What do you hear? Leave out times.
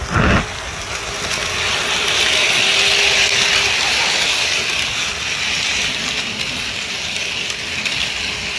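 HO-scale model train running on its track: a steady hiss of rolling wheels with a faint motor hum.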